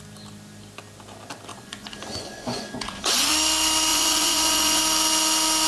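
Electric screwdriver backing out a screw from an RC crawler's gearbox case: a steady motor whine that starts suddenly about three seconds in and stops just before the end. Before it come a few light clicks of small parts being handled.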